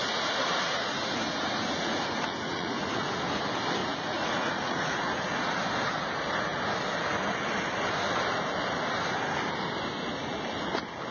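Ocean waves surging into a narrow rock chasm and bursting into spray: a steady, loud rush of churning sea water. It eases near the end, where a few sharp clicks come in.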